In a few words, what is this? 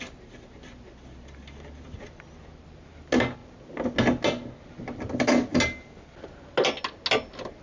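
ratchet wrench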